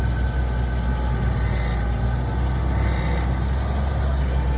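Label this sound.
vehicle engine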